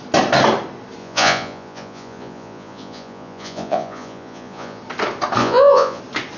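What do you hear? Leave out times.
Kitchen things knocked and set down on a countertop as a food processor is readied.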